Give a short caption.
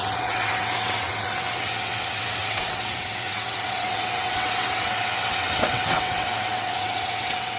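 Vacuum cleaner running steadily with a dusting brush on its wand.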